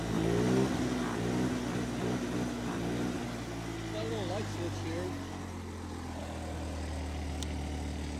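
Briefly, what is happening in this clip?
A 150 cc go-kart engine running at idle.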